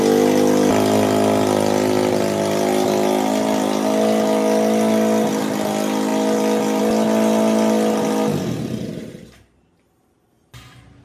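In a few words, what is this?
motorcycle engine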